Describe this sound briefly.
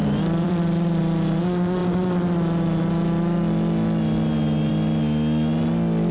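Brushless Sunny Sky 2216 motors and propellers of a small quadcopter humming loudly as it flies, heard from its onboard camera, with the pitch shifting up and down as the throttle changes. Two close hums run side by side, from motors turning at slightly different speeds.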